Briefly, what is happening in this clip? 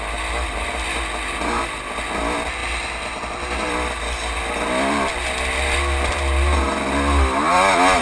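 Dirt bike engine running under load on a trail, its revs rising and falling with the throttle, over a low wind rumble on the microphone.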